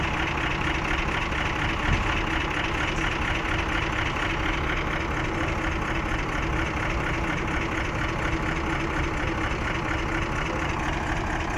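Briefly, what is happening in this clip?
Heavy truck engine idling steadily with an even, fine running rhythm.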